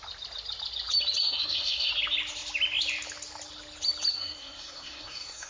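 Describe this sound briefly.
Mixed chorus of birds singing and calling: overlapping high chirps, trills and whistled notes.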